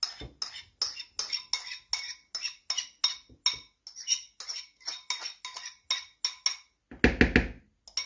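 Metal teaspoon scraping and clinking against a small ceramic bowl as sour cream is scooped out, in quick repeated strokes about three a second. There is a short, louder and deeper noise near the end.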